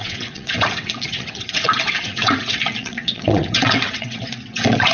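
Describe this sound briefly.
Kitchen tap running into a steel bowl of water in a stainless-steel sink while peeled cassava roots are rubbed and swished by hand, with several louder knocks and splashes spread through.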